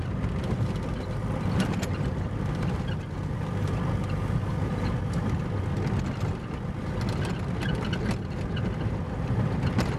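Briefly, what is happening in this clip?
Car driving on a rough gravel road, heard from inside the cabin: a steady low rumble of tyres and suspension on the loose gravel, broken by frequent short knocks and clatters as it jolts over the uneven surface.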